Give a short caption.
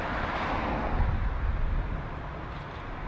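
Road traffic noise: a vehicle passes by.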